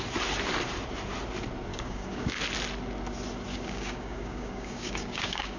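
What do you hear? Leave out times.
Bubble wrap, paper and a plastic bag crinkling and rustling in the hands as a parcel is unpacked, over a steady background rumble.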